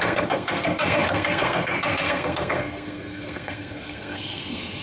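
Rapid metal-on-metal tapping, about five strikes a second, on a pipe driver seating the new rear axle seal and wheel bearing in a Dodge Ram 1500 axle tube; it stops about two and a half seconds in, with one more tap a second later, followed by a steady hiss.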